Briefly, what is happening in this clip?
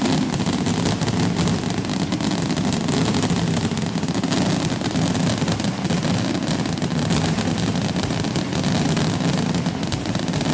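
Fireworks display.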